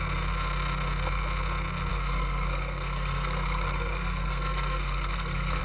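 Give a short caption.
Boat engine running at a steady speed under way, a constant drone that neither rises nor falls.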